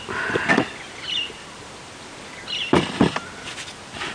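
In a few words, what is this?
hands on board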